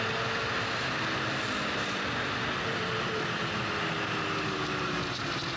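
Sport motorcycle riding along a road, heard from the bike itself: a steady rush of wind over the microphone with the engine running underneath. The engine note sinks gradually as the bike eases off.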